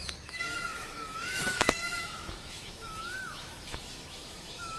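A bird calling with a short whistled note that rises and falls, repeated every second and a half or so. Two sharp clicks sound close together about two seconds in, and a fainter one about four seconds in.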